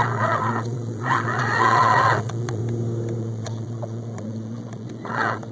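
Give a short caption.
Axial SCX10 radio-controlled crawler's electric motor and drivetrain whining in repeated short bursts as the throttle is worked on and off while the truck bogs through wet mud. The rear axle is slipping.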